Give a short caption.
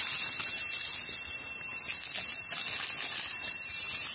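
Steady high-pitched buzzing drone of forest insects.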